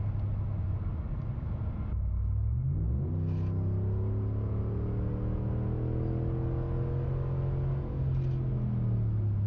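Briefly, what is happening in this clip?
Ram 1500's 5.7-litre Hemi V8 running through a muffler delete pipe with the resonators kept, a deep exhaust rumble under way.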